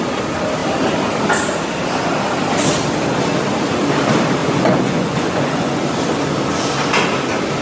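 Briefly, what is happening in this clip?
Car assembly line ambience: a steady mechanical noise bed broken by two short hisses and a few sharp metal clicks.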